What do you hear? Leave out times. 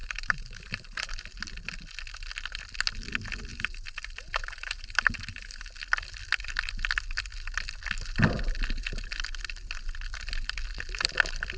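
Underwater reef ambience: a steady dense crackling.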